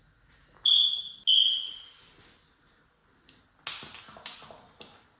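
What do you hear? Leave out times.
Hand vacuum pump working clear plastic cupping cups on a patient's back.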